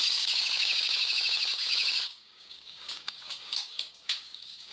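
Airsoft rifle firing one long full-auto burst of about two seconds that cuts off suddenly, followed by scattered light clicks and knocks.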